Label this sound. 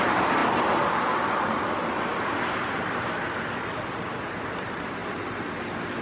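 traffic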